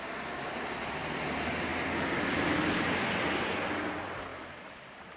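A motor vehicle passing by: a rush of road and engine noise that swells to its loudest about three seconds in, then fades away.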